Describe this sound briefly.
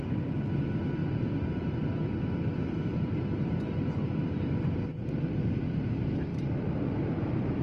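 Steady cabin noise of a jet airliner during descent.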